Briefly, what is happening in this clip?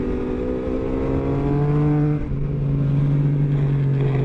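Yamaha MT-09 SP's three-cylinder engine heard on board, revving up and falling back as the rider works the throttle and gears through a string of bends.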